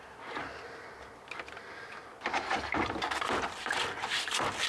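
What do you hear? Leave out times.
A rusty steel part is handled and rinsed in a plastic bucket of water, with a few knocks against the bucket.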